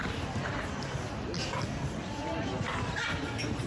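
Hoofbeats of a Holsteiner mare cantering on sand arena footing, with a few sharper sounds about one and a half and three seconds in.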